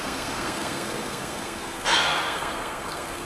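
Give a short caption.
Street ambience heard from a moving bicycle.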